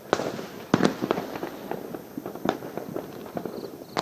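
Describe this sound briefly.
Fireworks going off at a distance: an unbroken run of many overlapping bangs and pops.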